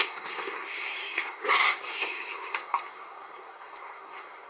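Close-miked eating of a forkful of pasta: two loud breathy slurps, one at the start and one about one and a half seconds in, with a few light clicks of the fork against the bowl.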